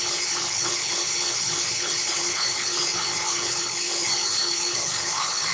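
Stand mixer running at a steady speed, its dough hook kneading bread dough as a piece of butter is worked in; a faint, even motor hum.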